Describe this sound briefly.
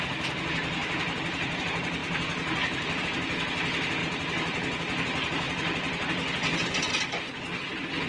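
The engine of a concrete mixer fitted with a hoist, running steadily as the drum turns.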